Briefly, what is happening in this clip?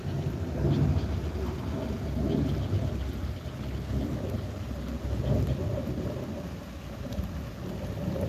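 Wind buffeting a phone's microphone outdoors: a low, uneven rumble that swells and fades throughout.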